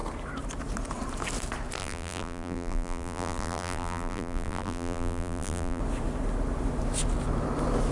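Handling noise from a flexible plastic skull face mask and its head strap being pulled on and fastened behind the head: rustling and scraping with scattered sharp clicks, over a low steady hum.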